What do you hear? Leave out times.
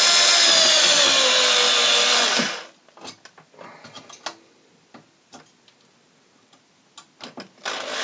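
Electric drill drilling out the rivets that hold a fan into a metal power-supply case, with a bit a little smaller than the rivets.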